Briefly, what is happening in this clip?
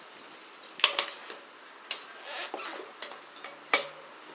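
Metal bead-breaker tyre levers clinking and knocking against metal: a spell of rattling.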